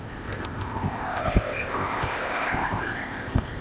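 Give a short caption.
Steady low engine and road rumble heard from inside a moving car.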